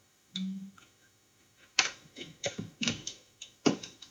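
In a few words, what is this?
hand assembly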